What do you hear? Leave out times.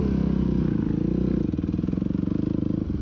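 Off-road dirt bike engine being ridden hard, its revs rising and falling as the throttle is worked over rough trail.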